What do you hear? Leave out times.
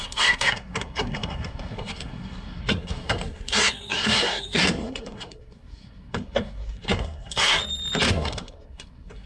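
Clicks and metal knocks of a hand socket tool turning the nuts that hold a fuel pump assembly down on the fuel tank, with a few quick runs of ratchet-like ticking, over a steady low rumble.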